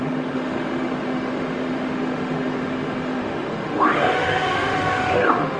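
CNC milling machine idling between cuts with a steady low hum. About four seconds in, its axis drive motors whine up in pitch, hold briefly, and wind back down as an axis makes a quick traverse lasting about a second and a half.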